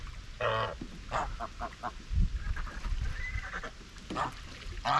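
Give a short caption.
White Chinese geese honking now and then: several separate short, harsh calls.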